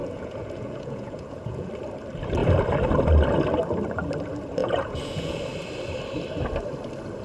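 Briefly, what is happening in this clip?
Muffled underwater water noise heard through a camera housing.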